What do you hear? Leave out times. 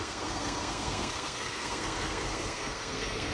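Kenworth T680 day cab's Paccar diesel engine idling steadily.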